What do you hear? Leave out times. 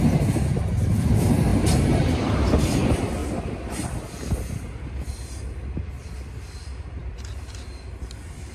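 A High Speed Train with Class 43 diesel power cars approaches and passes, its engine and wheels on the rails making a heavy rumble.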